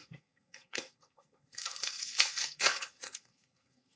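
Cardboard trading cards being handled: a few short taps and rustles, then from about two seconds in a quick run of cards sliding and shuffling against one another, lasting about a second and a half.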